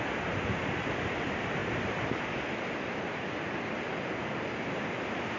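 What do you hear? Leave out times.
Ocean surf breaking on a sandy beach: a steady wash of wave noise.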